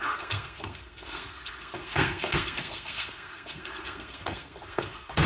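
Boxing gloves smacking on contact during close-range sparring: a few sharp slaps a little over one and a half seconds in, and the loudest one about five seconds in.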